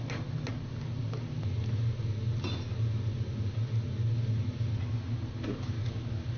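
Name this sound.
kitchen equipment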